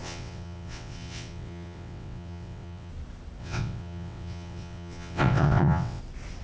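Hand tool clattering against metal in a car's engine bay: a single sharp click about three and a half seconds in, then a quick cluster of louder knocks and clatter about five and a half seconds in, over a faint low hum.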